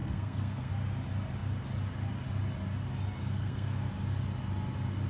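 Steady low machine rumble that holds one pitch throughout, with no revving or sudden knocks.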